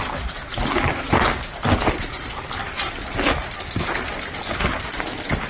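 Footsteps on a path of loose shale slabs and leaf litter, a short knock or scuff about every half second.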